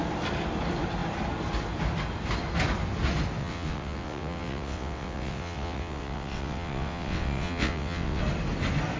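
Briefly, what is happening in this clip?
RBBX circus train's passenger cars rolling past at close range: a steady rumble of wheels on rail, with scattered sharp clicks as the wheels cross rail joints.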